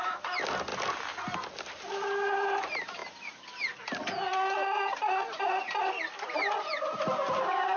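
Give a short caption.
Hens clucking in quick runs of short, pitched clucks.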